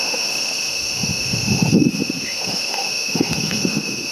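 Steady chirring of crickets, two even high-pitched bands, with irregular low rustling and thumps of someone moving through dry marsh grass.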